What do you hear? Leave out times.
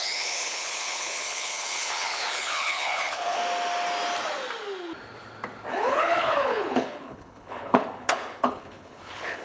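Makita sliding miter saw cutting a piece of window-trim header cap to length.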